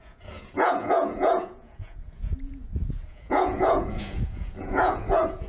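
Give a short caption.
Šarplaninac (Yugoslavian Shepherd Dog) barking over and over.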